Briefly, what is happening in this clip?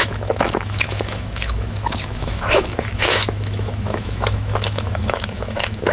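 Biting and chewing a seaweed-flavoured pork-floss cake with a stretchy mochi filling: irregular wet crunches and chewing sounds, several bites in a row.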